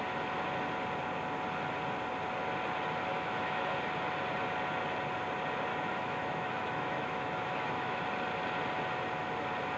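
Steady background hiss and hum with a few thin constant tones, unchanging throughout and with no speech or distinct events.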